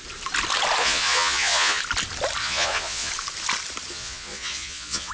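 Water splashing and sloshing as fish from a freshly lifted trap are tipped into a container. The splashing is heaviest in the first two seconds, followed by scattered knocks and smaller splashes.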